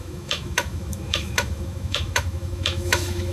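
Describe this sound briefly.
Sharp clicks of the down arrow on a computer being pressed over and over, stepping a setting down in small increments: six pairs of clicks.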